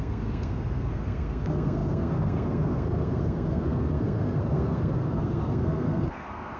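Steady low rumbling cabin noise inside an Airbus A330 airliner. It rises a step about one and a half seconds in, then drops suddenly to a quieter hum about six and a half seconds in.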